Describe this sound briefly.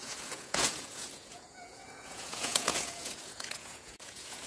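Leafy fern-like foliage rustling as a hand pushes in among the fronds, with several sharp snaps or clicks spread irregularly through it.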